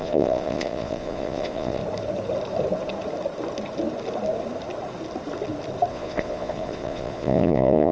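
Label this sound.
scuba bubbles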